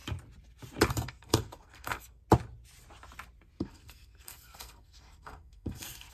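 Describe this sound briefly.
Hands working paper and tools on a table.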